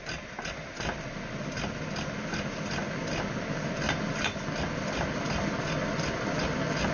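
Kerosene pressure stove being pumped up after preheating: short sharp pump strokes about two to three times a second while the burner's noise grows steadily louder as the pressure builds and the burner catches.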